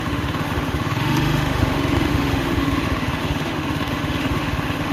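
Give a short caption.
A vehicle engine idling steadily, with a low, even throb.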